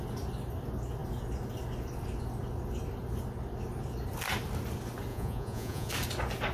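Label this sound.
room tone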